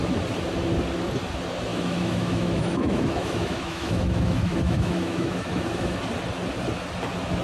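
Steady low machine hum of a car service workshop, with a sharp knock about two and a half seconds in and a few low thuds soon after, from a mechanic handling a road wheel at the hub of a car on a lift.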